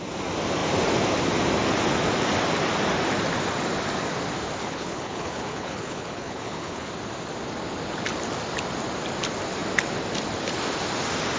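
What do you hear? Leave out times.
Small ocean waves breaking and washing up a sandy beach, a steady surf wash that swells and eases.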